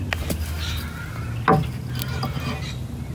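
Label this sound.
knock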